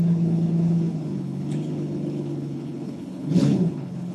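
Holden VN Commodore's engine running at a steady low note as the car pulls slowly forward; the note eases off about a second in. Two short thumps come near the end.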